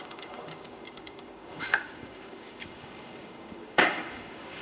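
Two sharp metallic clinks about two seconds apart, the second louder with a short ring after it.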